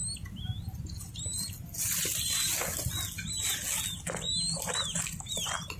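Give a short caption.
Newly hatched quail chicks peeping.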